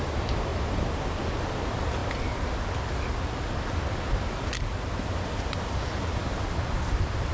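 Steady rush of water from a waterfall on a forest stream, with a low rumble underneath and a couple of faint clicks about four and a half and five and a half seconds in.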